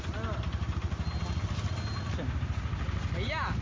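A motor vehicle engine idling close by: a low, rapid, steady rumble, with brief voices over it.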